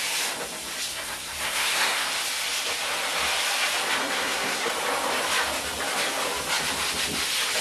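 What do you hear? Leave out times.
Pet grooming blow dryer running, a loud steady rush of air whose level wavers as the nozzle is moved over the dog's wet coat.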